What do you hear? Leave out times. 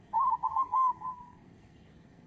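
Local zebra doves (perkutut) singing, about nine phrases in a row. Each phrase is a quick, even rattle of short notes on one pitch, running into loud, falling 'kung' coos. At times two voices overlap.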